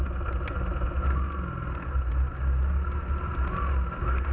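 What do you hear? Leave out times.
Off-road vehicle driving over a rough dirt trail: loud rumbling running noise with a steady, wavering whine.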